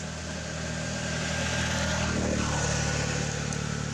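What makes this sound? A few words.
vehicle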